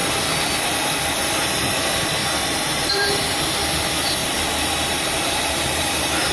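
CNC profile machining center's spindle milling an aluminium profile under coolant spray: a steady hiss and whir of the cutting, with a short whine about three seconds in.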